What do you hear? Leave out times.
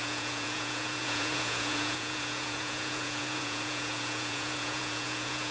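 Hair dryer running steadily: an even rush of blown air over a steady low hum and a thin high whine.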